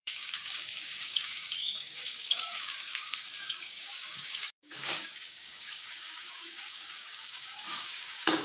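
Arbi-leaf pakoras frying in hot oil in a steel kadhai: a steady, even sizzle. It cuts out for an instant twice.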